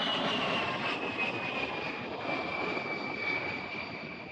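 A-10 Thunderbolt II's twin TF34 turbofan engines whining with a jet rush as the aircraft flies past. The whine falls in pitch over the first two seconds, then holds steady while the sound slowly fades.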